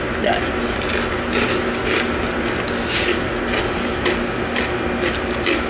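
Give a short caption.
A few scattered light clicks and crackles as a piece of crispy fried chicken is handled on a plate, its crust breaking off, over a faint steady room hum.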